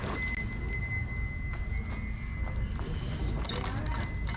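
Light metallic clinking with a steady high ringing tone underneath; a sharp clink just after the start and a quick cluster of clinks near the end.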